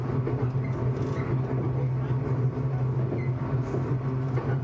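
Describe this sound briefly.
JR East 115 series electric train running, heard from the cab: a steady low hum over rail noise, with faint short squeaks scattered throughout.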